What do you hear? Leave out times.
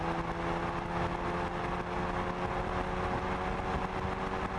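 Volkswagen Golf Mk7 GTI's 2.0-litre turbocharged four-cylinder accelerating at full throttle from about 75 km/h toward top speed, heard from inside the cabin over wind and tyre noise.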